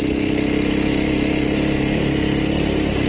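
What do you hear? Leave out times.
Yamaha WR426F's four-stroke single-cylinder dirt bike engine running under load while climbing a dirt trail, its note rising and falling with the throttle.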